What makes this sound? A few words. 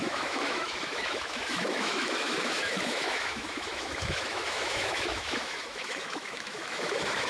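waves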